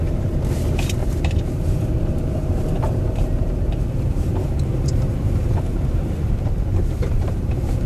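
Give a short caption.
Vehicle driving on a snow-covered road, heard from inside the cabin: a steady low engine and tyre rumble with a faint hum.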